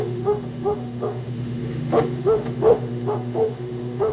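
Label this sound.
dog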